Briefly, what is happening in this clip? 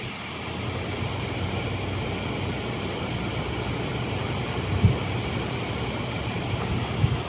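Steady rush of water, which the speaker takes from the noise for a waterfall.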